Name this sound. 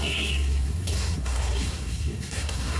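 sizzling pan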